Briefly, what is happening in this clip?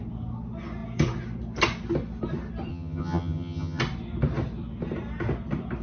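Hand-held manual can opener worked around a small can of green chilies.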